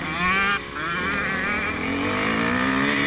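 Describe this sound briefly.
Motocross dirt bike engine heard onboard, revving up and falling back in pitch several times as it accelerates along the track.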